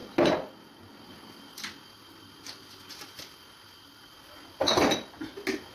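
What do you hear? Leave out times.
Kitchen clatter of dishes, pots and utensils being handled: scattered knocks and clinks in irregular clusters.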